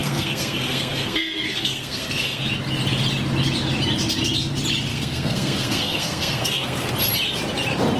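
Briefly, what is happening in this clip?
A flock of budgerigars chattering and chirping continuously.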